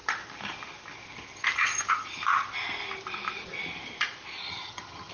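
Small plastic toy pieces clicking and knocking together as a child handles them: a handful of sharp clicks, the loudest about two and a half seconds in.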